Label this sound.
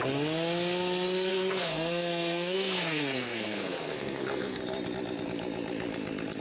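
chainsaw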